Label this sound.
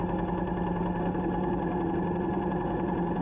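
motorcycle engine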